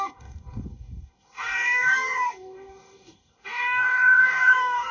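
Cats yowling at each other in a territorial standoff before a fight: a drawn-out yowl of about a second, a fainter, lower moan, then a long, steady yowl starting about three and a half seconds in. A low rustling noise is heard in the first second.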